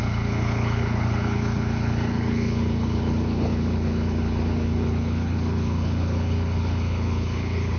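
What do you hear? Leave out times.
An engine running steadily with a low drone.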